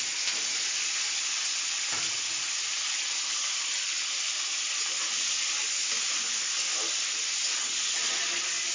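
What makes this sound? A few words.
frying vegetables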